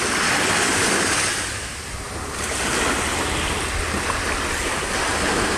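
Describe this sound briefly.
Small waves breaking gently and washing up onto a sandy beach.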